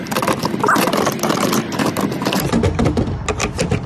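Steel socket of a skate tool clicking against a skateboard axle nut as the nut is turned and tightened by hand: a string of light, irregular metal clicks.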